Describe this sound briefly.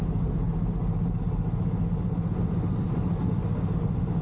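Car engine idling with a steady, even low hum while the car sits in slow traffic.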